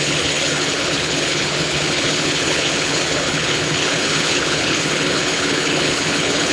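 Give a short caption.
Kubota MZ755 tractor's diesel engine running steadily as it works the field, growing slightly louder as it comes closer.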